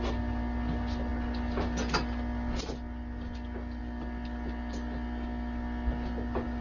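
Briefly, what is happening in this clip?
Steady low electrical hum, with scattered faint clicks and rustling from hands working the metal hook and links of a rubber Terra Grip traction device onto a tractor tire.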